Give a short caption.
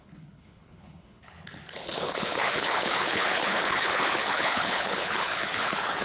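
Audience applauding.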